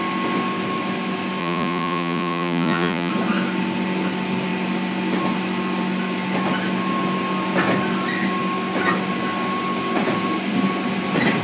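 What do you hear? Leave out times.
Running sound inside a JR Kyushu 103 series 1500-subseries electric motor car (KuMoHa 103-1512) between stations: a steady hum from the drive over the rumble of the wheels on the rails.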